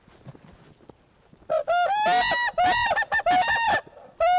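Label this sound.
crane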